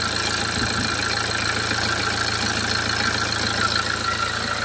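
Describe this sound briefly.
BMW 118d's 2.0-litre four-cylinder turbodiesel idling steadily, heard up close from the open engine bay, with its blocked diesel particulate filter soaked in cleaning fluid.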